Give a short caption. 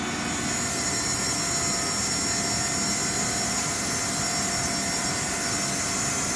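Steady whine and hum of aircraft engines heard inside a C-17 Globemaster's cargo hold.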